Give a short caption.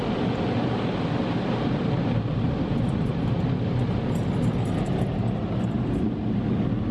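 High-velocity touchless automatic car wash machinery running, heard through the closed car's cabin: a loud, steady rush of jets or blowers.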